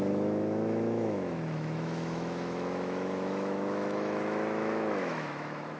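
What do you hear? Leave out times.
Dodge Challenger SRT8's Hemi V8 through an MBRP performance exhaust, accelerating hard.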